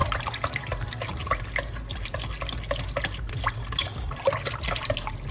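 A wire whisk stirring thick homemade yogurt in a pot: irregular wet squelches and splats, with light clicks of the wires, all through.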